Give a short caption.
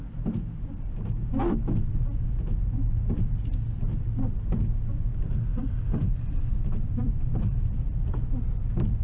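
A car driving slowly on snow tires over a snow-covered road, heard from inside the cabin: a steady low rumble of tyres and engine, with a few faint knocks.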